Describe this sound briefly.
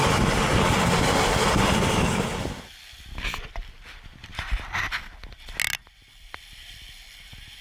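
Remora hull-cleaning tool's electric motor running, its round brush head scraping against a flat surface in a dense, steady whirr.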